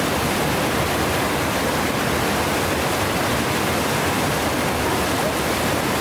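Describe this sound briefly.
Floodwater of the swollen Geul river rushing past in a loud, steady flow.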